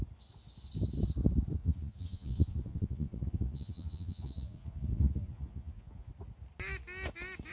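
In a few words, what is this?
goose honk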